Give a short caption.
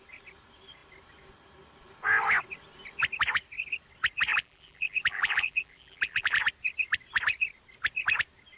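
Common quail calling over and over: quick runs of short, sharp, high-pitched notes, with a few louder calls standing out and brief lulls between runs.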